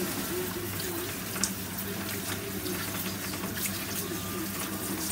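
Water running quietly from a salon backwash basin's handheld shower spray, rinsing over hair and splashing into the basin. A faint steady low hum lies underneath.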